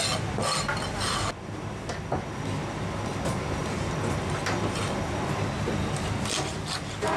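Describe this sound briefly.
Chinese cleaver cutting marinated goose on a thick round wooden chopping block.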